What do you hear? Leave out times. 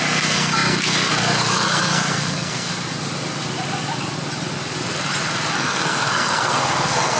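Motor vehicle engines running and passing.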